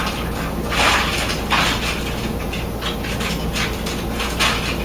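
Hands rolling and pressing a ground-pork loaf in aluminium foil: soft rustling and crinkling of the foil, with a few breaths about a half to one and a half seconds in, over a steady low hum.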